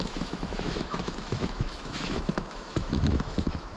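Footsteps of a person walking in snow: an uneven run of soft thumps, loudest a little after three seconds in.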